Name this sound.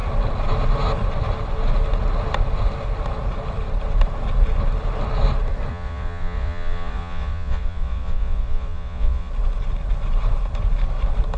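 wind noise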